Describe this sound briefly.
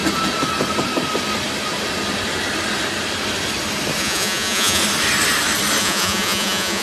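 Loaded coal gondola cars of a freight train rolling past close by. Steel wheels run steadily on the rails, clicking over rail joints, with thin high wheel squeal coming and going.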